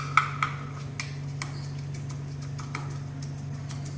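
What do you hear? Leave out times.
Steel spoon scraping and clicking irregularly against a small steel bowl, grinding poppy seeds into a paste by hand. A steady low hum runs underneath.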